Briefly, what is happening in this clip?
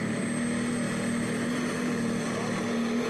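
Pro Stock pulling tractor's turbocharged diesel engine running flat out under load as it pulls the sled.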